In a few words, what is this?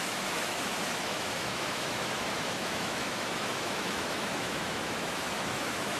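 ocean waves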